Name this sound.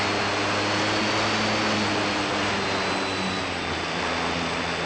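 RC plane motor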